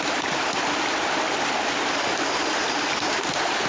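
Shallow creek flowing steadily, an even rushing hiss of water, with a few scattered sharp ticks over it.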